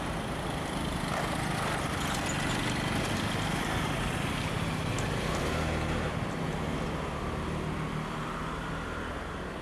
Level crossing, Train traveling through, Sony Hi-MD MZ-RH1, Rode NT4